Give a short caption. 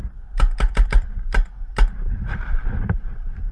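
Paintball markers firing in quick strings of sharp pops, four to six shots close together, repeated several times. Heavy wind rumble on the microphone underneath.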